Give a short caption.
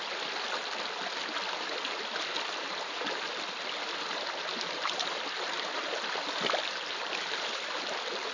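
Shallow stream water trickling and flowing steadily.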